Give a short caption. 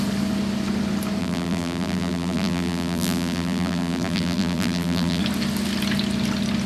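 Starch-dusted pieces of yellowtail deep-frying in hot oil.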